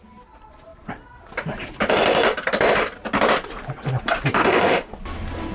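About four short bursts of rapid clattering from a hand tool working loose a stuck fitting on a Husqvarna FE350's stock exhaust silencer. They start about two seconds in and stop about a second before the end.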